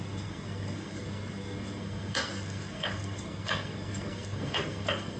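Five light clicks of a wooden spoon and dry spaghetti knocking against the side of a metal pot as the spaghetti is pressed down into the water, over a faint low hum.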